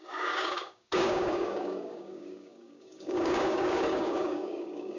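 A thunder tube (spring drum) being shaken, giving thunder-like rumbles: a short burst at the start, then two loud rumbles that start suddenly about one and three seconds in, each trailing off slowly.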